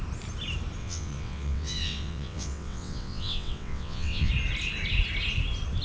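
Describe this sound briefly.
Small birds chirping and singing.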